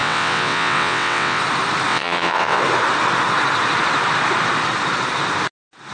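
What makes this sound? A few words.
ambient noise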